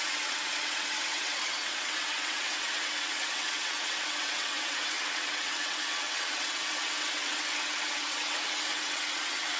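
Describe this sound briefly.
Large band saw cutting lengthwise through a big log: a steady hiss with a constant hum underneath.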